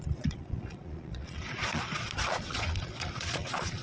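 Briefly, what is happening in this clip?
Water sloshing and splashing around a small inflatable boat, with scattered knocks and rustles of gear being handled.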